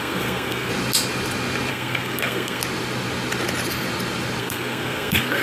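Sharp plastic clicks as the segments of a 3D-printed foldable shark are folded together and pressed into place: about half a dozen separate clicks, the loudest about five seconds in, over a steady low hum.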